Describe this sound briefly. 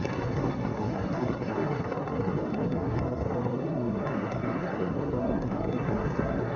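Wind rushing over the microphone with road noise while riding an Ola S1 Pro electric scooter at speed.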